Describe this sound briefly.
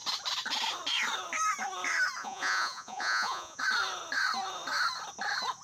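White-breasted waterhens calling.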